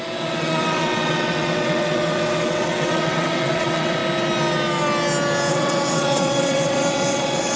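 Table-mounted router running at full speed while a wooden door-frame rail is fed along the fence past the bit, cutting the groove. It makes a steady high whine over a cutting noise, and the pitch sags slightly around the middle.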